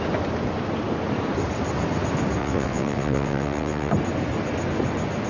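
Beach ambience: steady surf from breaking waves, with insects chirping in a fast, even, high pulsing from about a second in. A few short soft thumps, the strongest about three and a half seconds in.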